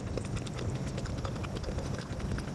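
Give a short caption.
Close-miked eating sounds played back fast: a dense run of wet chewing and mouth-smacking clicks from soft sweets.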